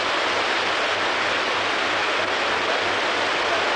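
Steady rush of waterfall and river water, an even, unbroken hiss.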